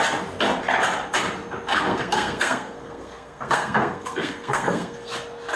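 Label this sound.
metal clatter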